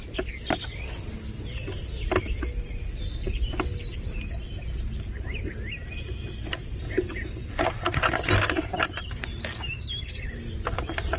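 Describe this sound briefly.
Red plastic chicken-waterer nipples being screwed by hand into a plastic bucket: scattered small plastic clicks and creaks.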